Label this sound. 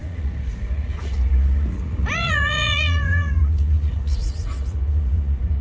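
cat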